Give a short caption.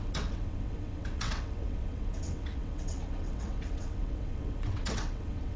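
Computer mouse and keyboard clicks as CAD objects are selected and moved: a few sharp clicks.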